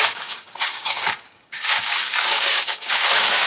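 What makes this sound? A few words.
tissue paper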